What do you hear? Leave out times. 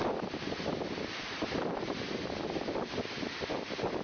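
Wind buffeting the microphone over the steady rush of Indian Ocean surf breaking on the rocks far below.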